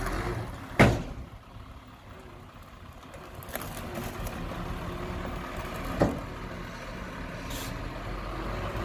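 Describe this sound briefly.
Diesel dump truck engine running steadily while the tipper unloads soil.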